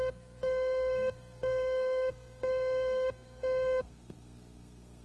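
Videotape countdown-leader beeps: a steady tone near 500 Hz sounding once a second, each beep about two-thirds of a second long, five times, the last one shorter. A faint low hum follows.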